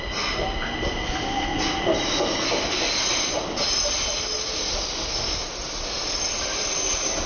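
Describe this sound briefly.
Stockholm metro train pulling out of the station and gathering speed. A steady high whine comes first.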